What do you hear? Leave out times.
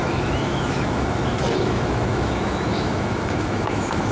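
Outdoor background ambience.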